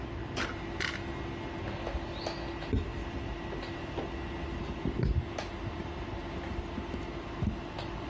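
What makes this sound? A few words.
room tone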